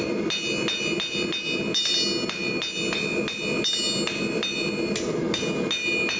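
Hand hammer striking a quarter-inch square steel bar on an anvil, in an even rhythm of about three blows a second with a short pause midway. Each blow sets the anvil ringing at a clear high pitch, over a steady low hum.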